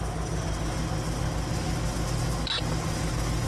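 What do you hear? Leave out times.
Diesel freight locomotive engine rumbling steadily as the train approaches, growing slowly louder.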